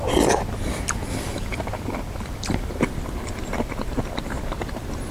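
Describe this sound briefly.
A person chewing a mouthful of rehydrated chicken curry.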